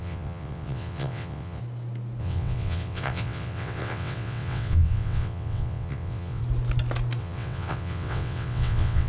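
Hard, glassy reformed gym chalk being crushed and crumbled in the hands: scattered crisp crunches and crackles, with a heavier crunch about four and a half seconds in, over a steady low hum.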